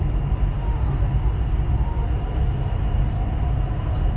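Electric Dubai Metro train running at speed on an elevated track, heard from inside the carriage: a steady low rumble with a faint steady whine above it.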